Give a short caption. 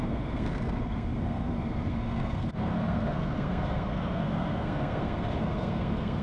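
Motorcycle engine running steadily while riding, mixed with road and wind noise.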